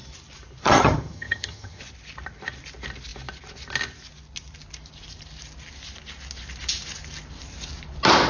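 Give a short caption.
Hammer blows on a bolt left in a Brembo brake caliper, driving out its pressed-in parts.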